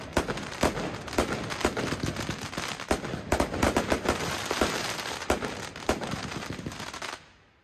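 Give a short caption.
Consumer firework batteries firing.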